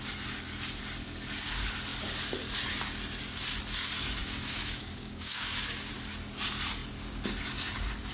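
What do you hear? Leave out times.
Thin plastic disposable glove crinkling and rustling in irregular bursts as a gloved hand squeezes portions of raw çiğ köfte paste.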